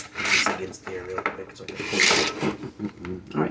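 Indistinct low speech mixed with irregular clatter and rubbing as small parts and tools are handled on a work table.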